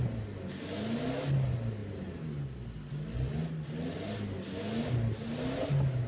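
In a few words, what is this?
car exhaust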